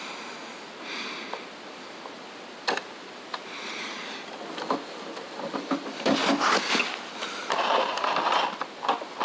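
1:32 scale toy trucks being handled: a single sharp click about two and a half seconds in, then, in the second half, a run of small clicks, knocks and scrapes as a trailer is fitted onto a tractor unit.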